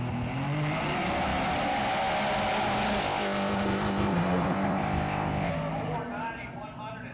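Turbocharged Buick Grand National V6 at full throttle on a drag-strip pass, very loud as it goes by close, its pitch dropping as it passes. The engine fades away about six seconds in.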